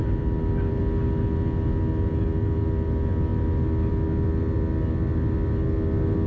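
Cabin noise inside a Boeing 737-700 climbing after takeoff: the CFM56-7B turbofan engines' steady loud drone, a deep rumble with several steady whining tones over it, heard from a window seat just ahead of the engine.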